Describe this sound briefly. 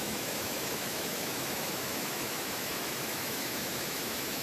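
Water of a rocky waterfall cascading and splashing over boulders and rock slabs, a steady rushing noise.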